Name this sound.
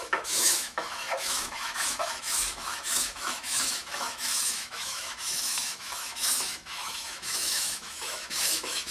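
card scraper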